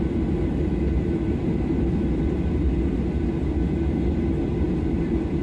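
Steady low rumble of cabin noise in a Boeing 737-800 taxiing, its CFM56 turbofan engines running.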